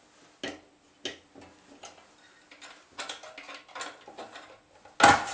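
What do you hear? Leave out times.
Metal parts of a homemade Stirling-engine thermomechanical generator clinking and knocking against each other as the engine is handled and taken apart. Scattered clicks throughout.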